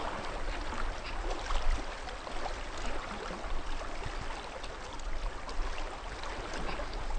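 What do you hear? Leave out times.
River water rushing steadily, with gusts of wind rumbling on the microphone. A few sharp clicks sound through it.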